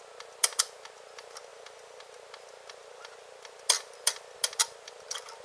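Floor jack being pumped up under a backhoe's hydraulic pump: sharp metallic clicks and clinks, irregular and in small clusters, as the handle works and the threaded saddle rises.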